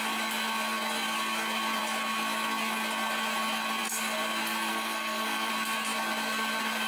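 A steady hum with several fixed tones, like a motor or electrical appliance running, under a few light clicks of small plastic camera parts being handled; one sharper click about three and a half seconds in is the loudest sound.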